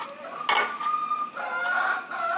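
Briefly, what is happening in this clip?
Chickens clucking, with several sharp clinks of glass dishes.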